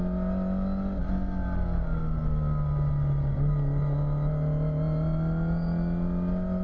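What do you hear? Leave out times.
Mk2 Ford Escort RS2000 race car's four-cylinder engine heard from inside the cabin, running hard: the revs climb and drop sharply at upshifts, and fall more slowly as the car slows for corners.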